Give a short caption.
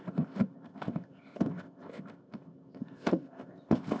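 Building-brick set and its packaging being handled and packed back into the box.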